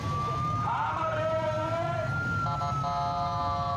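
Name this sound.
siren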